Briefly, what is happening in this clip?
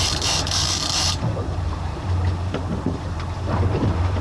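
Fishing reel's drag buzzing as a hooked fish pulls line off.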